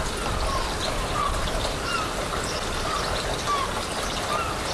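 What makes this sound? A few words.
songbird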